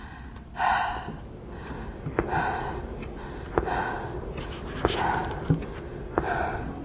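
A person breathing heavily, one loud breath about every second and a half. From about two seconds in, a sharp tap comes just before each breath.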